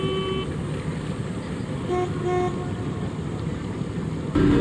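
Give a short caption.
A boat's engine running under way, with wind and water noise.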